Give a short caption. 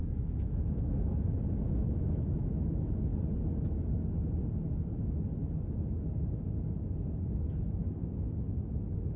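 Airbus A350 cabin noise during landing: a steady low rumble.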